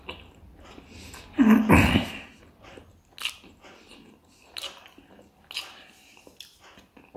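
A man chewing a mouthful of pljeskavica in a bread bun, with soft, wet chewing and small mouth clicks. One louder, brief mouth noise comes about one and a half seconds in.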